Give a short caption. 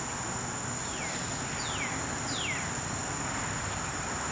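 Steady chorus of crickets trilling.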